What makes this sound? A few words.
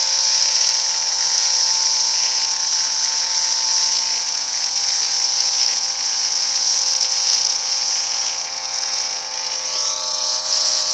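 brush cutter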